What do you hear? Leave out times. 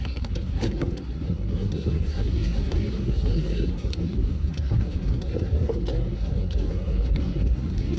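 Cervélo Aspero gravel bike rolling fast down a dirt singletrack on 650b wheels with 47 mm tyres: a steady low rumble of tyres on dirt and leaves, broken by scattered sharp clicks and rattles as the bike goes over roots and bumps.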